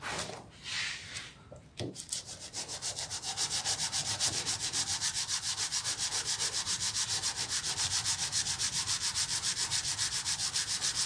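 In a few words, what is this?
hand sanding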